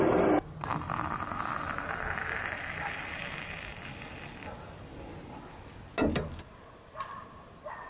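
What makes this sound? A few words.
pouring water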